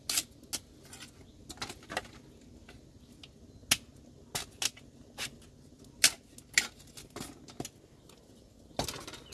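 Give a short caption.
Machete blade chopping into green bamboo, with sharp single strikes.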